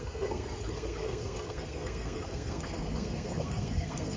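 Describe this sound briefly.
Water trickling and running steadily along a rice-paddy channel, with a few sharp ticks.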